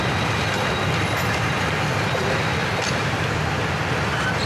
Recorded with a Zoom H6 in MS recording mode.